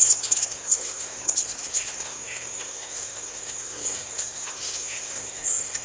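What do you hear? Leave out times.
Steady high-pitched drone of insects in the woods.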